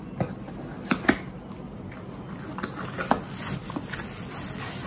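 Cardboard packaging being opened by hand: the inner tray slides out of its sleeve and the bubble-wrapped contents are handled. There are scattered light clicks and taps, then a soft rustling near the end.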